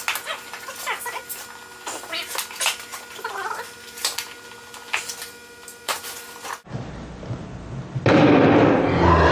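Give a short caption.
Scattered light clicks and knocks of hands and tools working on the plastic air cleaner housing of a small single-cylinder OHV engine.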